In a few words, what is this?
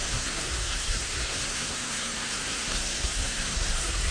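waterfall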